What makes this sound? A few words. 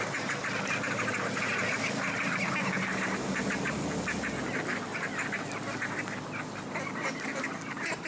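duck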